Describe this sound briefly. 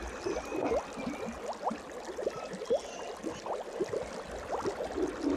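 Slime being kneaded and squished by hand in a bowl: an irregular run of small wet squelches and pops.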